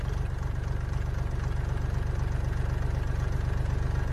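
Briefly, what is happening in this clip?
Tractor engine sound running steadily at a low pitch.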